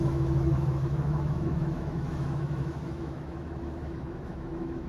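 Tour boat's engine running with a steady hum, getting quieter about three seconds in.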